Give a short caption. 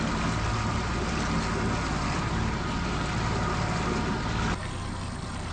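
Boat outboard motor running under way.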